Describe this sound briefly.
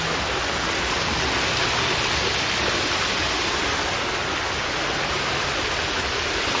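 Steady rush of running water, an even hiss that holds at one level throughout.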